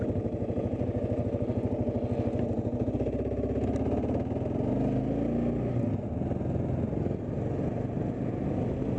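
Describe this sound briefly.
Vehicle engine running on the move, with steady road and wind rumble. The engine note shifts.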